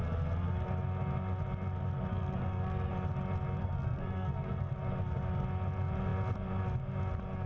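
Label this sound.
jet ski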